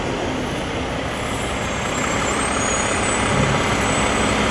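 Garbage truck's engine running steadily at the curb, a low even rumble with street traffic noise.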